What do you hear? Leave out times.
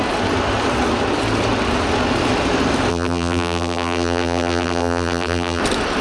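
Steady rushing wind and tyre noise of a bicycle riding on a paved road, picked up by a bike-mounted action camera.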